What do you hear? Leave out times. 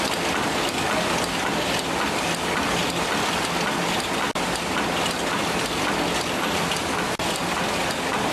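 Reel-to-pack converter, a web-fed continuous stationery printing press, running at speed: a steady, dense mechanical clatter full of rapid fine ticking.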